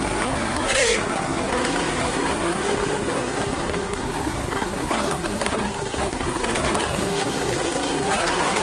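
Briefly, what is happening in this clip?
Small 48 cc four-stroke engine of a mini chopper running under way.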